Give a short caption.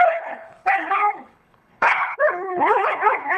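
Two dogs, a husky and a shepherd-type wolfdog, in playful 'talk'.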